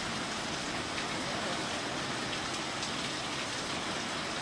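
Torrential rain falling steadily on a sheet roof and leafy shrubbery: a dense, even hiss with a few louder individual drips.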